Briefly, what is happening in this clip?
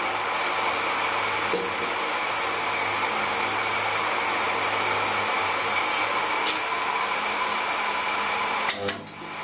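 Portable table spot welding machine humming with a steady electrical drone and whir.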